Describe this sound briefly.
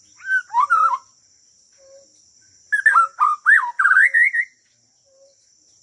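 White-rumped shama singing three short bursts of quick, rising warbled phrases.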